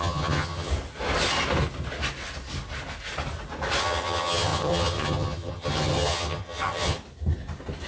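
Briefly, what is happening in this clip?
Someone rummaging and reaching behind a desk: irregular rubbing and scraping with scattered knocks and low thumps.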